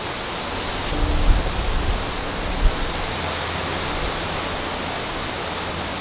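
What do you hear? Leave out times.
Steady outdoor hiss.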